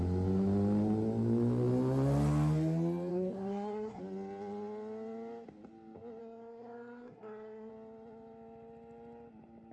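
Kawasaki ZX-10R's 998 cc inline-four, on a full-system aftermarket exhaust, accelerating hard in a flyby: the revs climb steeply and it is loudest as it passes about one and a half to two and a half seconds in. It then fades as it rides away, the revs climbing and dropping back at each of several upshifts.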